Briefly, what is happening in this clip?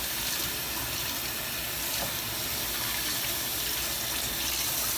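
Kitchen faucet running steadily into a stainless steel sink, the water splashing over a boy's head as conditioner is rinsed out of his hair by hand.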